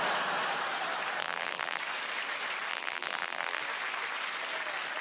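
Studio audience applauding, loudest at the start and easing off slowly.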